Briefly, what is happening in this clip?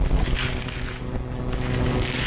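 Thin plastic courier bag crinkling and rustling as it is pulled open by hand, in two louder bouts, over a faint steady hum.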